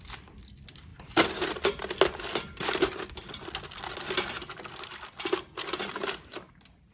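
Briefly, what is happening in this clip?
Thin plastic wrappers crinkling and rustling as frozen sliders are pulled out of them by hand. The rustle comes in irregular spells.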